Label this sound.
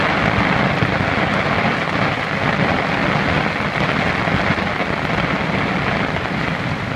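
rain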